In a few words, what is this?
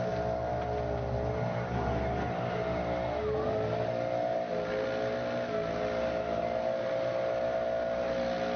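leaf blower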